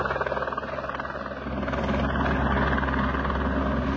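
Helicopter coming in low to land, its rotor making a fast, steady chop over a continuous low hum that grows slightly louder in the second half.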